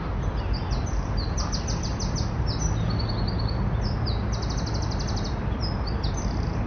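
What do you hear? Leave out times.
European robin singing.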